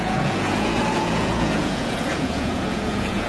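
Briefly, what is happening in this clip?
A car's engine running close by in the street, with steady street noise.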